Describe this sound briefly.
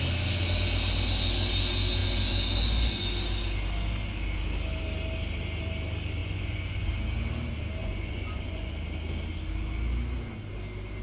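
Heavy diesel truck engine labouring on a steep climb, its pitch rising and falling as it is revved under load.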